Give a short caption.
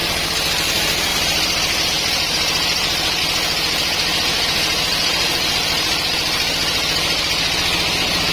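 Log band saw running steadily, its blade sawing lengthwise through a teak slab, with a low motor hum under the cutting noise.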